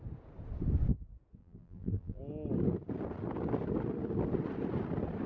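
Strong coastal wind buffeting the microphone in gusts, with a brief lull about a second in before it builds up again and stays strong.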